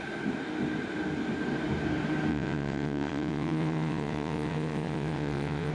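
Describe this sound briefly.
Fukuoka City Subway Nanakuma Line linear-motor train pulling into an underground station and braking to a stop, a running rumble with steady humming motor tones.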